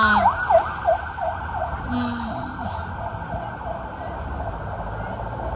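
Police vehicle siren in a rapid yelp, dipping and rising about four times a second, loudest at first and fading within a few seconds into a steady rushing noise.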